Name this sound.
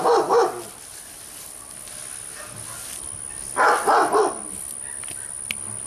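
dog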